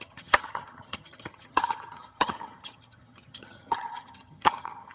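Pickleball rally: sharp, hollow pocks of paddles striking the plastic ball, about one every second, with fainter ticks in between.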